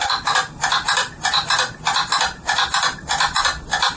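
A quick, fairly even series of sharp clicks, falling in small clusters of two or three, like typing or a ticking mechanism.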